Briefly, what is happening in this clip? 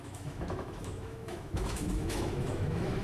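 Berlin U-Bahn A3L 71 car pulling away, heard from inside the car: the running noise starts low and grows louder as it gains speed.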